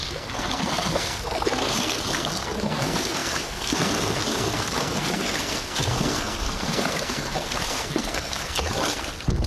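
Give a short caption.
Kayak paddle splashing in repeated hard strokes through a shallow run of rushing water, the creek being at its lowest tide.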